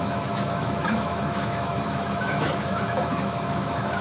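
Steady low machine hum in a workshop, with a few faint clicks of small metal parts being handled.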